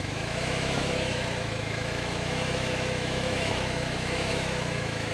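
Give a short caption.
TDR 300 dirt bike engine running steadily while riding a dirt single track, with small swells in level.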